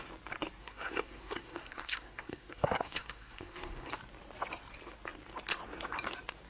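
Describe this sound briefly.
Close-miked biting and chewing of a crispy fried piece of food.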